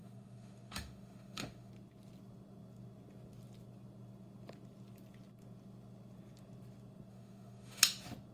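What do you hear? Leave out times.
Hands squishing and poking a slime full of foam beads, giving scattered crunchy crackles and pops in short clusters, over a steady low hum.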